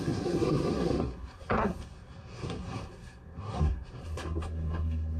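Wooden slat bed being slid out: pine slats rubbing and scraping over the timber frame, with a sharp wooden knock about one and a half seconds in and another about three and a half seconds in. A steady low hum starts near the end.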